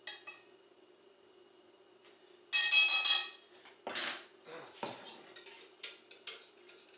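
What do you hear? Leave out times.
A metal utensil scraping and clinking against a cast iron skillet as melted butter is spread around the pan.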